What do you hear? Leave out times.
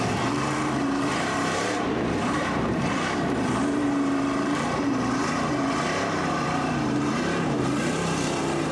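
Lifted Chevy pickup truck's engine running under load as it wades through deep flood water, the revs rising and falling, with water churning and splashing around the tires.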